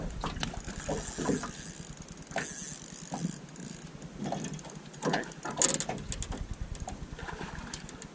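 Spinning reel being worked against a hooked fish: irregular clicking and ratcheting from the reel's gears and drag, with one sharper click about five and a half seconds in.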